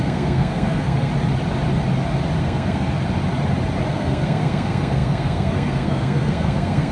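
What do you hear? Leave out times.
Steady low hum and roar of a glassblowing factory floor: furnaces and their blowers running.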